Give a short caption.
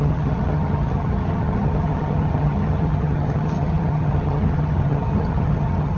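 Steady low hum and rumble inside a train carriage standing at a station platform, with a faint steady whine above it.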